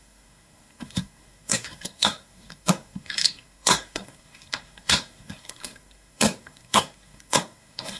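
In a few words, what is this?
slime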